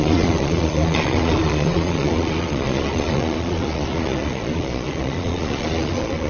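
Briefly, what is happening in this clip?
London Underground Bakerloo line 1972-stock tube train moving along the platform: a steady rumble of wheels on rail.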